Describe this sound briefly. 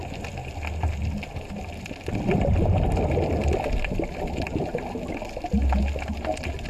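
A scuba diver breathing through a regulator underwater.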